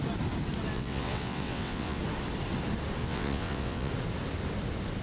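Surf breaking continuously on a rocky reef, a steady rush of waves, with wind rumbling on the microphone.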